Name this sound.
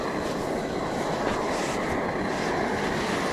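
gas stove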